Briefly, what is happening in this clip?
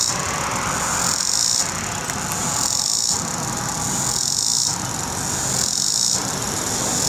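Robinson's cicada (Neotibicen robinsonianus) singing.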